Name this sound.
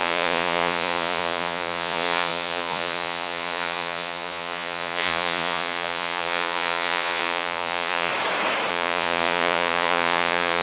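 ocean waves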